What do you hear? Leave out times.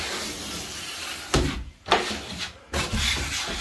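Steel taping knife scraping plaster compound across a drywall ceiling joint, bedding in FibaFuse tape: a series of long scraping strokes with short pauses between them.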